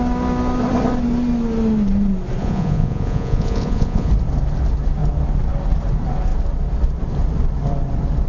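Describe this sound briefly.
Renault Clio 3 RS's 2.0-litre four-cylinder engine heard from inside the cabin at speed.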